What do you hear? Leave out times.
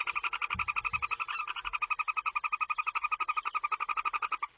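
Barn owls calling in a nest box.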